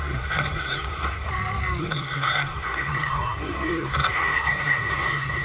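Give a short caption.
Muffled underwater sound of a camera housing being towed behind a trolling boat: the rush of water past it and the boat's motor heard through the water. A low steady drone lies under a thin whine that slowly wavers up and down in pitch.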